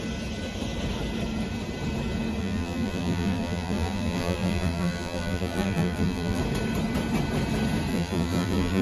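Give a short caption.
Union Pacific coal train's hopper cars rolling past.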